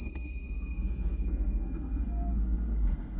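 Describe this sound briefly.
Bicycle brakes on a Surly Big Fat Dummy cargo fat bike squealing.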